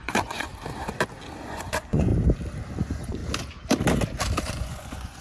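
Skateboard with counterfeit trucks doing kickflips on concrete: a series of sharp clacks as the tail pops and the board lands and slaps the ground, with the wheels rumbling as they roll between them.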